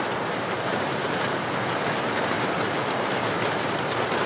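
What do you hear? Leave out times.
Steady rain falling on a corrugated tin roof: a dense, even patter with no letup.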